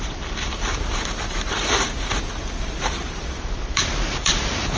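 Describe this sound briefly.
Dry dead twigs being broken off a spruce trunk by hand: rustling and crackling of small branches.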